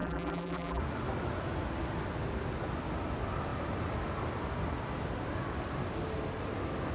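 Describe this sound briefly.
Steady low rumble and hiss of an inclined moving walkway running.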